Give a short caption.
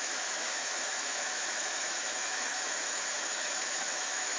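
AEG 640 front-loading washing machine running through its prewash, giving a steady, even hiss with no pauses.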